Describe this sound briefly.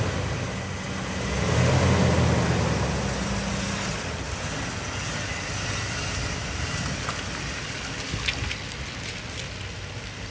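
1992 Ford F350 truck's engine running as the truck drives off across the lot.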